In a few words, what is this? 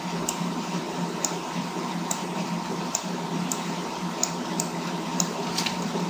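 computer mouse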